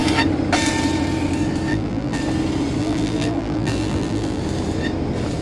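Excavator's diesel engine running with a steady low drone. Over it sits a high hiss that drops out briefly every second or two.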